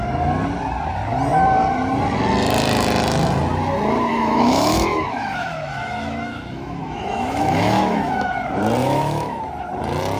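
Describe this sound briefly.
A car engine revved up and down over and over while the tyres spin, with repeated bursts of tyre squeal and skidding.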